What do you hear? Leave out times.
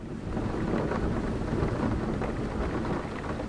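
Steady rain during a thunderstorm.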